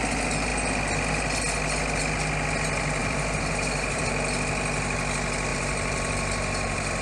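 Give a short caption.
Ford 7210 tractor's diesel engine running steadily while driving a rear PTO snowblower through snow.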